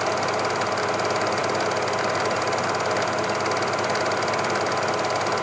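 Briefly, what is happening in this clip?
Cine film projector running: a steady mechanical whirr with a fast, even clatter that stays the same throughout.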